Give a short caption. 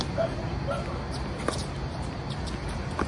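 Tennis balls struck by rackets in a doubles point.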